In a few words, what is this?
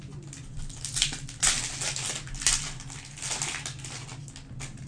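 card pack wrapper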